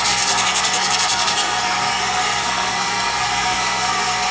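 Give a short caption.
Atomstack A10 Pro laser engraver running: a steady hum with a few constant tones, overlaid by a fine, rapid ticking as the laser head scans across the tile.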